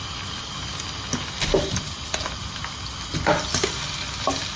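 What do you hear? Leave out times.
Raw chicken legs going into oil in a non-stick wok: a faint, steady sizzle that grows a little as the pan fills, with a few sharp taps and splats as pieces land.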